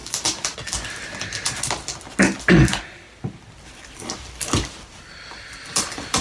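Hands handling and working open a flat vinyl mailer package: scattered light clicks, taps and scrapes, with a louder bump about two and a half seconds in.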